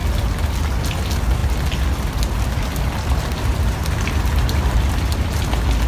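Steady rain ambience: an even soft hiss with scattered light ticks of drops.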